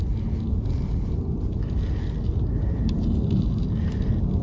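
Wind buffeting the microphone on an open shoreline: a steady low rumble, with a few faint clicks of shells and stones as hands dig through the mud.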